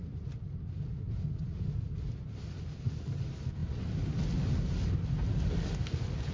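Heavy thunderstorm rain on a moving car, heard from inside the cabin: rain pelting the windshield over a steady low rumble of wind and road noise, growing louder about four seconds in, with a few sharp ticks near the end.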